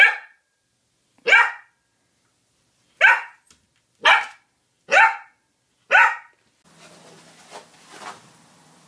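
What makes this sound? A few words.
dog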